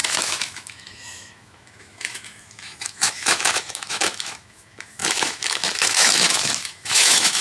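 Paper plant sleeve rustling and crinkling as it is handled and pulled open, in irregular bursts. There is a quieter spell from about a half to two and a half seconds in, and the rustling is loudest in the last three seconds.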